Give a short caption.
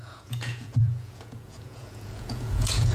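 Close handling sounds of a small foil sachet being torn open and fiddled with over a plastic dip tub: crinkling and rubbing with a few sharp clicks.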